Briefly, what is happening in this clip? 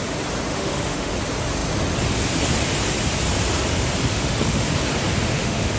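Heavy surf, whipped up by typhoon winds, crashing and washing over a concrete tetrapod breakwater in a continuous rushing roar, with wind buffeting the microphone.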